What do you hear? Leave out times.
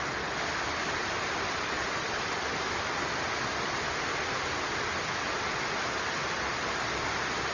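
Shallow stream running over stones: a steady, unchanging rush of water.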